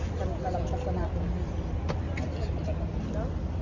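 Restaurant dining-room background: indistinct voices over a steady low hum, with a single sharp click about two seconds in.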